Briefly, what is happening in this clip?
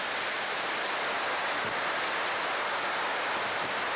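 Hurricane-force wind blowing steadily and loudly, a continuous rushing noise with driven rain in it.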